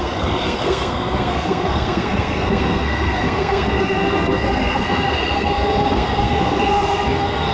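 JR East E233-series electric train running along the line, heard from inside the front car: a steady rumble of wheels on rail with several steady high whining tones over it, one of them growing stronger about five seconds in.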